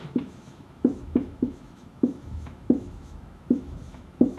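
Dry-erase marker writing a word on a whiteboard: a string of short, uneven strokes, about eight of them.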